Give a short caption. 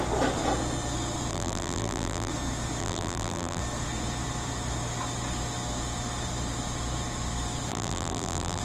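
Steady hum of commercial kitchen ventilation and equipment.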